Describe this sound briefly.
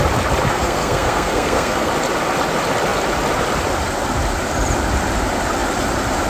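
Shallow rocky stream rushing steadily over stones in small rapids.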